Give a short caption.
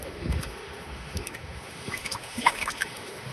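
Shallow river water flowing and lapping around the wader, with a few brief splashes and knocks as the trout is handled in the water.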